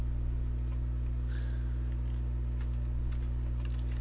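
Steady low electrical hum on the recording, with a few faint scattered clicks from a computer mouse.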